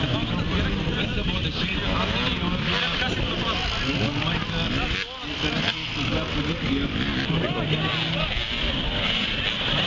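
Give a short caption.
Enduro dirt-bike engines revving up and down in short blips under load, the pitch rising and falling again and again.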